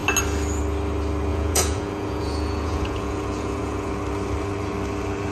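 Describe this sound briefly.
Espresso machine pump running with a steady hum while a shot is pulled.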